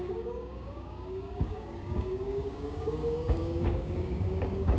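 Hiroshima Electric Railway 3800-series 'Green Liner' articulated tram pulling away from a stop and passing close by. The whine of its traction motors rises steadily in pitch as it picks up speed, and from about one and a half seconds in sharp clicks of the wheels over the rails join in.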